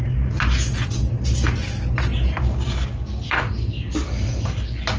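Kitchen knife dicing tomatoes on a wooden cutting board: irregular knocks of the blade against the board, roughly one a second, over a steady low hum.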